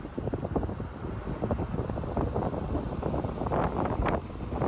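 Wind buffeting the microphone in irregular gusts, with a couple of sharper bursts near the end.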